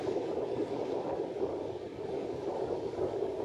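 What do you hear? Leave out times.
Strong wind buffeting the camera microphone, a steady rough rumble, over waves breaking on the shore.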